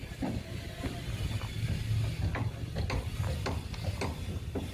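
A run of sharp, irregular knocks and taps from work in a wooden-boat repair yard, the loudest about every half second past the middle, over a steady low rumble.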